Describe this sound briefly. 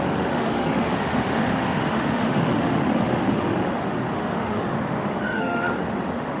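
Airbus A320-200's twin jet engines at takeoff thrust as the airliner climbs away, a steady deep rumble.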